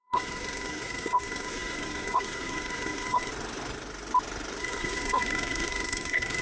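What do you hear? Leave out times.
Film-leader countdown.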